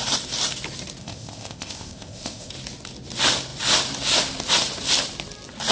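A stiff stick broom sweeping dry leaves and grit across rock in scratchy strokes, a few scattered ones at first, then a steady run of about two strokes a second from about halfway through.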